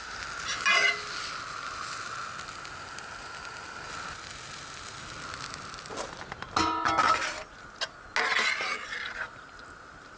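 Runner beans sizzling in a hot pan as they are stirred into tomato sauce. A steady sizzle fills the first half, and in the second half a utensil knocks and scrapes against the pan in two short clusters.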